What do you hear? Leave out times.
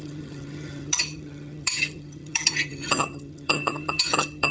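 A utensil clinking and scraping against a ceramic bowl as corn kernels are spooned onto mashed potatoes, in many short sharp clicks.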